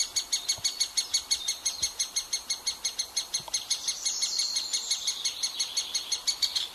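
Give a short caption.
Great spotted woodpeckers calling.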